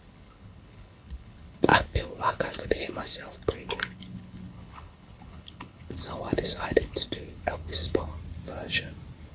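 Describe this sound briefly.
Close-miked clicks and taps of fingernails and a metal cuticle tool during soak-off nail removal, coming in scattered clusters with quiet gaps, under soft whispering.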